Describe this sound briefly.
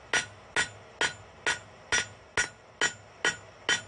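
Blacksmith's hand hammer striking a hot quarter-inch steel bar on an anvil with its flat face, flattening the twisted hook.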